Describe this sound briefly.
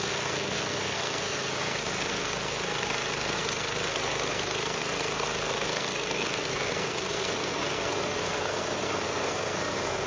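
Briggs & Stratton 344 cc petrol engine of a PANTER FD-344-HG self-propelled high-grass mower running steadily under load while its mulching blades cut tall grass.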